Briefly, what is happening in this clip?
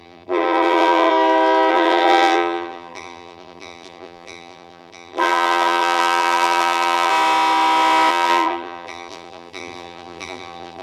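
Diesel locomotive air horn sounding two long blasts for a road grade crossing.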